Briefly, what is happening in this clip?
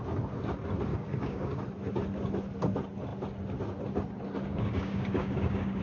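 Swan boat under way on the water: a steady low mechanical hum at one pitch with a rhythmic clatter over a low rumble.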